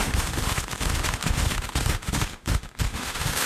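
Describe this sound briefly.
Plastic packaging crinkled and crumpled fast and hard right at a microphone: a dense, loud crackle of sharp snaps.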